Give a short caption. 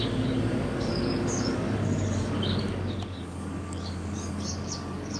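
Small birds chirping and twittering over a steady low background hum.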